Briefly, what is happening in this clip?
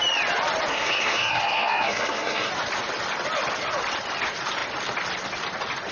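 Audience applauding and laughing.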